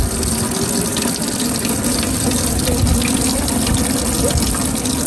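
Water from an outdoor tap running steadily into a metal sink, splashing as small fish are rinsed by hand under the stream.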